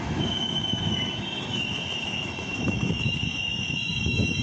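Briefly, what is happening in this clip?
Passenger express train pulling into the station, its wheels running over the rails with a steady rumble.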